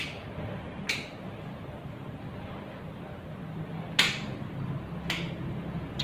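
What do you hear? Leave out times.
Grooming scissors snipping the hair around a small dog's face: about ten short, sharp snips at irregular intervals, over a steady low hum.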